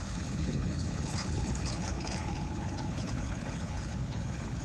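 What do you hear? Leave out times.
1903 Sydney tramway electric freight car running past on its track: a steady low rumble from the wheels and running gear.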